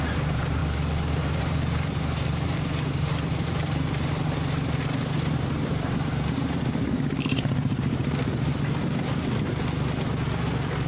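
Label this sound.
truck engine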